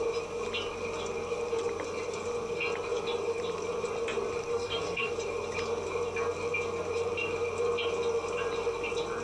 Urban, Slovenia - rain on church lightning rod
rain falls and gutters resonate through a lighting rod attached to a small church on the hill in urban. recorded with contact microphones.